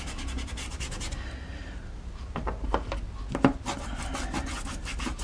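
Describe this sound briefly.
A soft pastel stick scrubbed across textured pastel paper in quick back-and-forth strokes.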